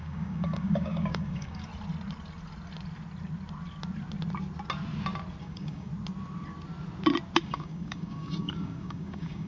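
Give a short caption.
Stainless steel camp cups and pot clinking in a handful of sharp metal knocks while water is poured between them.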